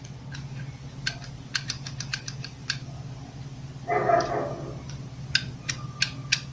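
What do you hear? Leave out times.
Irregular small clicks and taps of a small metal-and-plastic handheld device being turned and fiddled with in the fingers.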